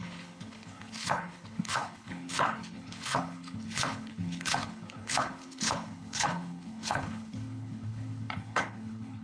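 Chef's knife chopping black kale (cavolo nero) on a wooden cutting board: about ten sharp, even chops, a little faster than one a second, then two lighter chops near the end.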